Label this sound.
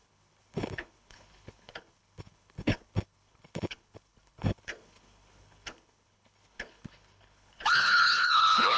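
clock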